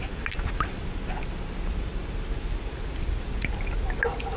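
Muffled underwater water noise picked up by a submerged camera: a steady low rumble with a few sharp clicks or knocks, the loudest near the end.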